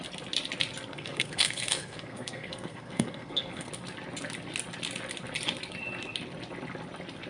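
Chicken, potatoes and carrots simmering in broth in a large wok, bubbling and crackling steadily, with sharper crackles in the first two seconds.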